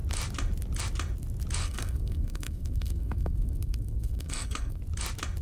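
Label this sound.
spray bottle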